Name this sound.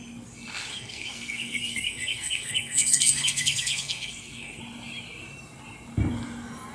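bird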